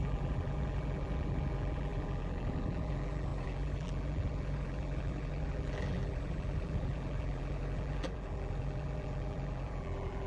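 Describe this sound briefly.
Toro Groundsmaster 455D mower's four-cylinder diesel engine running steadily.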